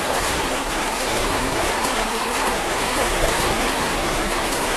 rain on barn with tin roof - Propach, rain on barn with tin roof
inside recording, june 1, 2008 - project: "hasenbrot - a private sound diary"